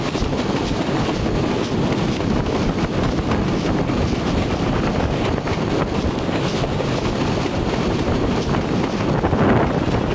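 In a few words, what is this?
steam locomotive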